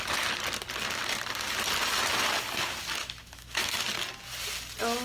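Clear plastic wig bag crinkling as it is pulled open and the wig is worked out of it. The rustle runs dense for about four seconds, breaks briefly, then picks up again. A short exclamation is heard near the end.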